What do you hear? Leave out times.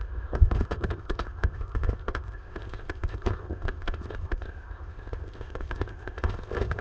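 Mountain bike riding fast down a rough dirt singletrack, picked up by a handlebar-mounted camera.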